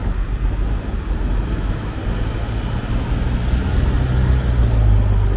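A motor vehicle passing on a city street: a low engine rumble that grows to its loudest about five seconds in, then eases off.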